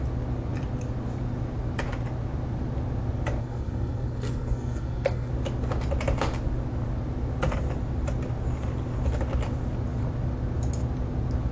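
Computer keyboard keys tapped in scattered short runs while a PIN and SecurID passcode are typed into a login prompt, over a steady low hum.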